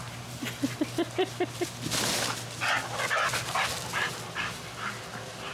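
American bully dog making excited noises as it chases a thrown ring fetch toy: a quick run of about six short high yips, then a few louder breathy huffs.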